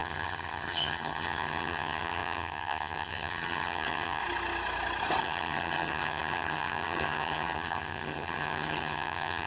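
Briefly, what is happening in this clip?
Massey Ferguson 241 tractor's three-cylinder diesel engine running hard under load as it strains to pull a loaded soil trolley bogged in soft sand.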